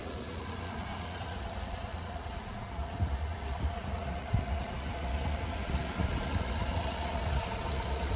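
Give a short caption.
Honda Acty kei truck's small three-cylinder engine idling steadily, with occasional low thumps.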